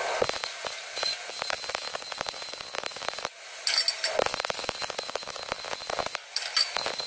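Arc welding on steel: the steady crackle of the welding arc, broken by short pauses about three and six seconds in, with a few sharper pops.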